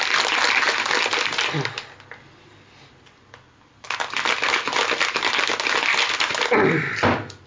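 Ice cubes rattling hard inside a plastic shaker cup as a piña colada mix is shaken by hand, in two bouts with a short pause between them. A brief voice sound comes near the end.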